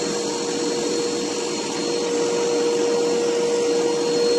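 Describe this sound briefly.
Vacuum cleaner running steadily with a steady whine, its hose drawing dust out of a refrigerator's clogged condenser coils.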